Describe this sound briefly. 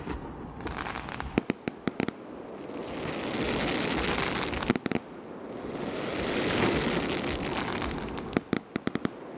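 Fireworks finale.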